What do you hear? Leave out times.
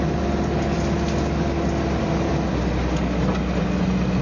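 Sherp amphibious ATV's diesel engine running with a steady drone as it crawls along a brush-strewn trail.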